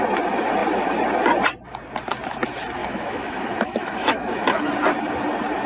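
Scattered small plastic clicks from a hand pressing a pushbutton and tapping a laptop keyboard, over a steady background hiss that drops about one and a half seconds in.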